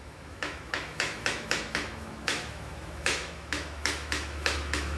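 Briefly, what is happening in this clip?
A kitchen knife chopping a carrot on a wooden chopping board.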